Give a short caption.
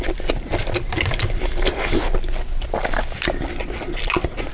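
A man chewing a big mouthful of Chicago-style hot dog close to the microphone: a steady run of short, wet mouth clicks, with a few sharper ones here and there.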